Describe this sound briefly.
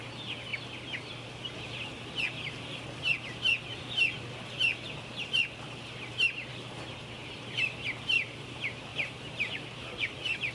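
A flock of broiler chickens peeping and chirping continuously, many short high calls overlapping, over a steady low hum.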